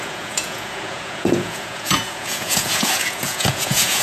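Knocks and taps of a spatula and cup against a glass mixing bowl as water is stirred into a flour and mashed-sardine batter, with one loud clunk about a third of the way in and lighter taps after.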